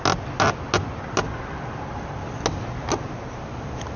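Ice hockey sticks clacking on the puck and ice: a series of sharp knocks, several close together in the first second and a half and two more later, over a steady low hum.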